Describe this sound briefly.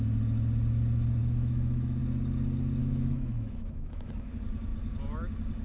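1988 Ford F-250's 7.3-litre IDI V8 diesel heard from inside the cab, warmed up and pulling under load up a steep hill from a standstill.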